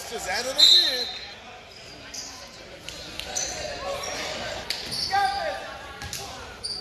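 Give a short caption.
Basketball bouncing on a hardwood gym floor during play, with voices calling out over the game.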